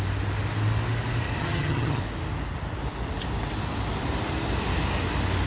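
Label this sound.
traffic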